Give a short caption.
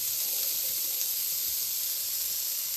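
Sliced sausage frying in its own fat in a frying pan on a portable gas stove.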